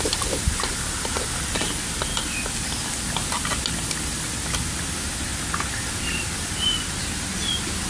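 Small clicks and taps from hands working a ball of plasticine over a wire armature, over a low steady background rumble. Near the end there are three short high chirps, like a small bird calling.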